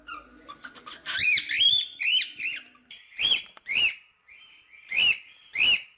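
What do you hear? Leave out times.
Cockatiel singing: quick whistled, warbling phrases.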